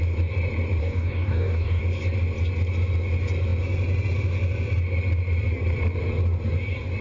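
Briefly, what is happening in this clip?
Sport-fishing boat's engine running with a steady, deep drone.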